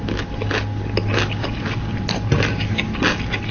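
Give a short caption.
Close-miked eating sounds: a person chewing spicy ramen noodles and soft tofu, with many wet mouth clicks and smacks.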